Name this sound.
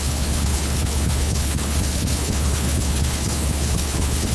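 electrical hum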